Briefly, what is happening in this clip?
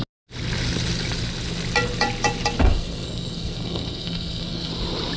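Fish and hush puppies deep-frying in hot grease, a steady sizzling and bubbling hiss.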